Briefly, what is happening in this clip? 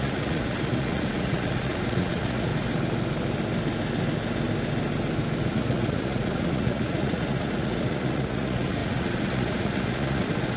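New Holland compact tractor's diesel engine idling steadily.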